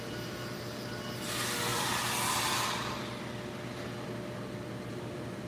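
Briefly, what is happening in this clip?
High-pressure washer spraying a semi truck in a wash bay.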